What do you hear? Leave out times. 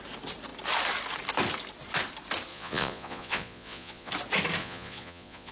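Paper being handled: irregular crinkling and rustling as a letter is unwrapped and unfolded.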